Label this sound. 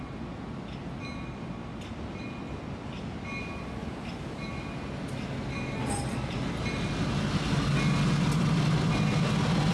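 diesel locomotive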